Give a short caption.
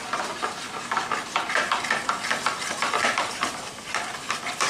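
A utensil stirring a thick, creamy white mixture in a small glass bowl, with rapid clicking and scraping against the glass.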